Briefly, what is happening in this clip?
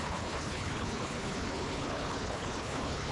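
Steady rushing of water in an indoor swimming pool, with water lapping at the surface close by.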